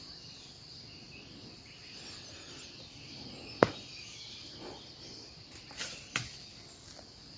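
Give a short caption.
Night insects, crickets among them, chirring steadily in a high, even drone.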